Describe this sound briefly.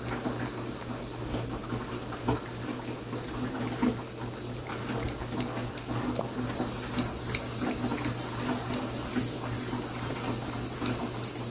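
Siamese cat eating wet cat food chunks in gravy from a china plate.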